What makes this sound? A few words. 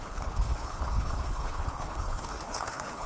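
rain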